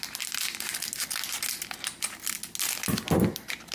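Plastic packaging of a mystery-pack toy crinkling and tearing as it is unwrapped by hand, with a dull thump a little after three seconds in.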